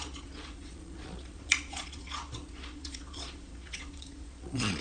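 Close-up chewing of crunchy tortilla chips, with a few sharp crunches, the loudest about one and a half seconds in and again around four and a half seconds in.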